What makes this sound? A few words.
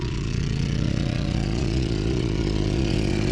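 ATV engine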